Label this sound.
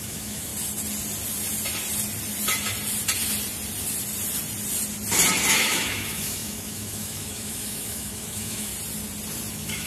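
laser cutter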